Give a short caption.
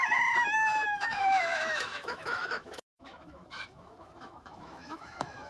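Chickens clucking and calling while they feed.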